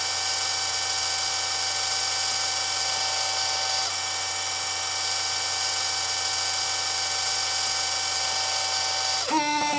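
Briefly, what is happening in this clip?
A steady mechanical buzz made of many held tones, starting suddenly.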